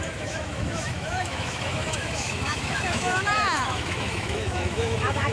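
Busy street sound: motor vehicles running, with people's voices talking around. One louder sound falls in pitch about three and a half seconds in.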